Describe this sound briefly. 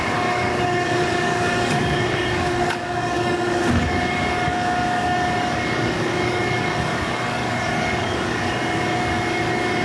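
Hydraulic pump and 12 hp motor of a 1999 Adira CNC hydraulic press brake running, a steady hum with a whine.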